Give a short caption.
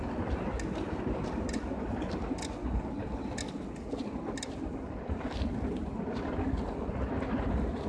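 Wind buffeting the microphone and the hiss of bicycle tyres rolling on wet asphalt while riding.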